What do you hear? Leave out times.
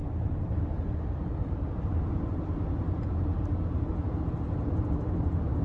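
Car driving along the road, heard from inside the cabin: a steady low rumble of engine and tyres.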